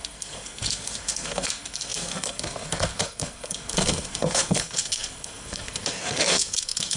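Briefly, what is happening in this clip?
A cardboard shipping box being opened by hand: a utility knife slitting the cardboard, and the box shifted, scraped and knocked on a cutting mat as its flaps are pulled open, in irregular clicks, rustles and knocks.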